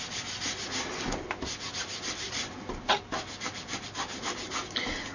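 A small piece of cut-and-dry foam rubbed briskly back and forth over a wood-grain embossed card, skimming black ink onto the raised ridges: a faint scratchy scrubbing in quick, uneven strokes.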